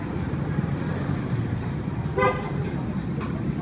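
Steady low rumble of street traffic, with one short vehicle horn toot about two and a half seconds in.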